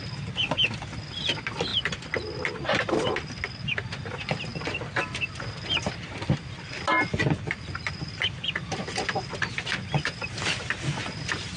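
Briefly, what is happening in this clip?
Chickens clucking.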